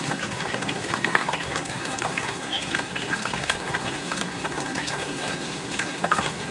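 Warm water running from a bathroom tap, splashing over cupped hands and trickling into the shallow water below, with many small drips and splashes, over a faint steady low hum.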